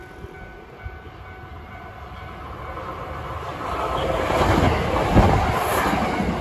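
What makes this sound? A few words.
train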